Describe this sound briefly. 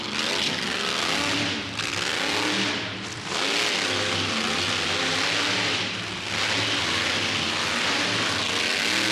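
Monster truck engine revving hard over and over, its pitch climbing and falling as the throttle opens and lifts.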